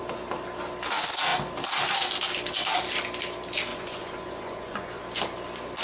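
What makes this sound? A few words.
plastic sheet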